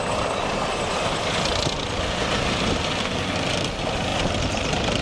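Tracked main battle tank driving slowly on a concrete road: its engine and tracks make a steady, dense noise.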